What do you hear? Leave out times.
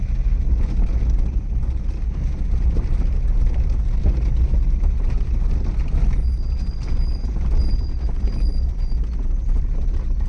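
Vehicle driving along a road with a steady, loud low rumble of engine and road noise.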